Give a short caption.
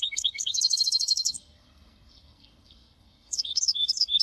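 Goldfinch × canary hybrid singing.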